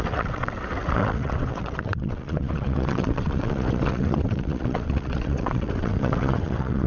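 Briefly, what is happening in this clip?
Wind buffeting the microphone of a moving rider on a trail, a steady rush with scattered short clicks and knocks from the ride over rough ground.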